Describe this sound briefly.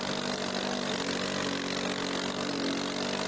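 Arctic Cat 250 quad's engine running steadily under way while towing two snowboarders on ropes, its pitch shifting slightly with the throttle. A steady hiss runs over it.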